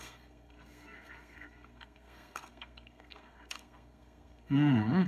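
A man chewing a mouthful of grilled souvlaki in pita bread, faint soft mouth sounds with a few small clicks, then a long appreciative "Mmm" near the end.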